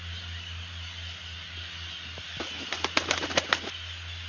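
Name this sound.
bird wings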